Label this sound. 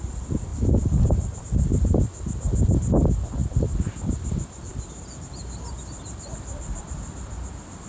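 insect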